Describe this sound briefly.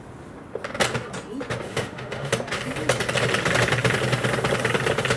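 Sentro knitting machine being hand-cranked: its plastic needles clatter rapidly as the ring turns.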